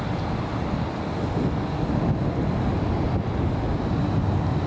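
Low, steady rumble of jet airliner engines, growing a little louder about one and a half seconds in.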